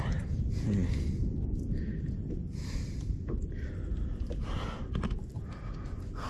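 Wind buffeting the microphone as a steady low rumble, with a person's heavy breaths roughly every two seconds and a single knock about five seconds in.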